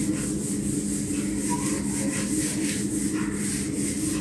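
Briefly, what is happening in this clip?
A cloth rubbing across a whiteboard, wiping off marker writing in a series of repeated strokes, faint over a steady low hum.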